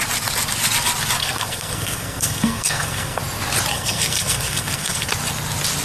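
Knife cutting through the crisp roasted skin of a whole spit-roasted cow, with a few sharp crackles, two of them close together about five seconds in.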